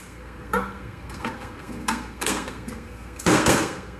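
Light clicks and knocks of hands and tools working inside the sheet-metal housing of a commercial toaster, with a louder metal clank about three and a half seconds in.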